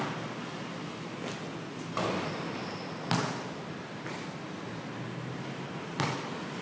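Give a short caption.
A basketball dribbled on a concrete court: separate bounces at uneven spacing, sometimes two close together.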